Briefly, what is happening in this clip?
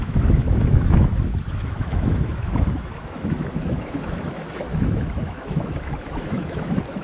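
Shallow river water flowing and rippling, with wind buffeting the microphone in uneven low gusts.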